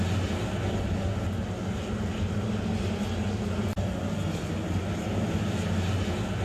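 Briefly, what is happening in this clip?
Boat-racing hydroplanes' two-stroke outboard engines running at speed: a loud, steady drone.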